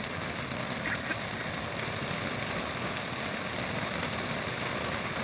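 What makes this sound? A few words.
firework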